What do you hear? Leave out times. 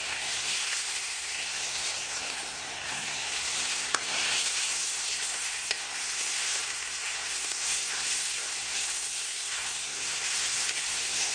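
Vegetables sizzling in hot oil in a wok over a wood fire: a steady frying hiss broken by a few sharp clicks.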